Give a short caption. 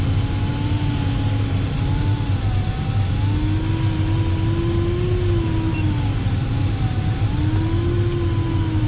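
A glider variometer's continuous audio tone, its pitch wandering slowly up and down with the sailplane's rate of climb and sink on final approach. Under it is a steady rush of airflow in the cockpit.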